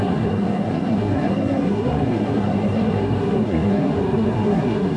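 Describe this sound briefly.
Airliner cabin noise inside an Embraer E175 in flight: the steady roar of its wing-mounted General Electric CF34 turbofans and the rushing air.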